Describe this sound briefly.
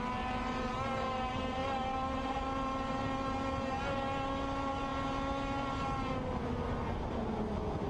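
800-class two-stroke snowmobile engine heard from the rider's seat, holding a steady note.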